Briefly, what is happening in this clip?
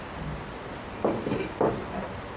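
Light clicks and knocks of a hard 3D-printed plastic frame being handled.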